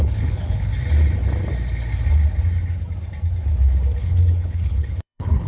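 1957 Chevrolet two-door sedan's V8 running at low speed as the car pulls away, a deep, pulsing exhaust rumble. The sound cuts out briefly near the end.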